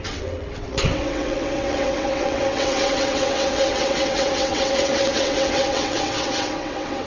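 Hyosung ATM cash dispenser running as it pays out banknotes. A click about a second in is followed by a steady motor whir, with a rapid flutter of notes being picked and counted through the middle, all stopping shortly before the end.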